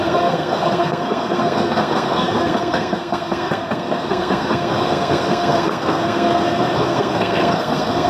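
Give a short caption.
Empty railroad tank cars of a freight train rolling past, the wheels clattering steadily over the rails with a steady whine through most of the passage.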